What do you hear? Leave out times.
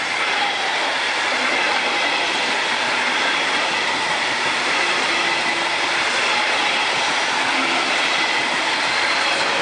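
Double-deck Regional Express push-pull train, pushed by a DB class 146 electric locomotive, passing close by.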